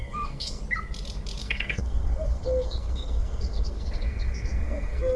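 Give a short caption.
Spring dawn chorus of wild birds: assorted small birds chirping and singing.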